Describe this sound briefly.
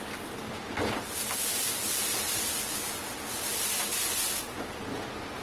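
A refrigerator door and its pull-out drawer being opened and shut, with scattered clicks and knocks as containers are handled and a few stretches of sliding hiss.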